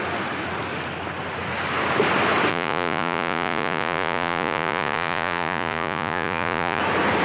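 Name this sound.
ocean waves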